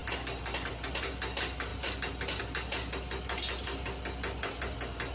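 Rapid metallic clattering, about eight knocks a second, over a steady low hum of running machinery.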